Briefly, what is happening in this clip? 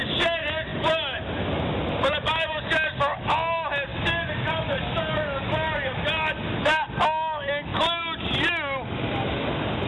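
A loud voice shouting in short, emphatic phrases over the noise of motorcycles and cars passing on the street.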